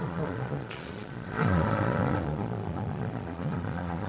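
A low steady rumble that grows louder about one and a half seconds in, with a man's voice briefly calling out a name at the start.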